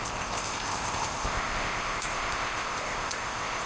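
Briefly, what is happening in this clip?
Wood campfire of split logs, still a bit damp, crackling: a few sharp pops.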